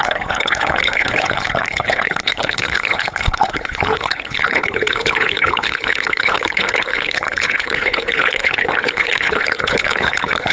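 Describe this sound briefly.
Water sloshing and gurgling around a camera held underwater in shallow water, a dense crackling wash of sound.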